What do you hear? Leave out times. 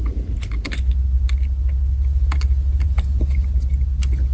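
Irregular small metallic clicks and taps as a Phillips screwdriver works the terminal screws of a toggle switch and crimped ring terminals are fitted onto its terminals.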